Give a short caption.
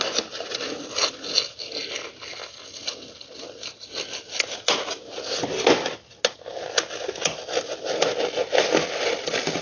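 Paper shop towels and blue tape being folded and rolled up by gloved hands.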